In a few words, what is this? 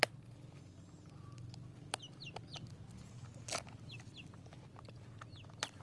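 chicken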